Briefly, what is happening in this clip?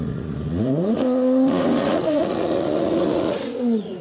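Fiat Marea's turbocharged five-cylinder engine revved over and over, the pitch climbing and dropping with each blip.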